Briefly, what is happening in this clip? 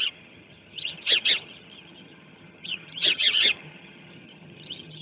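Small songbirds chirping.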